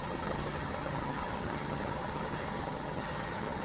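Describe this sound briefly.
Air-ambulance helicopter with a ducted Fenestron tail rotor running on a rooftop helipad.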